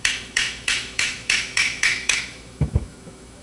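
A hammer tapping on a kingpin bolt to drive the bearing assembly out of a go-kart front spindle: about ten quick, ringing metal-on-metal taps, roughly three a second, that stop about two seconds in. A short dull knock follows.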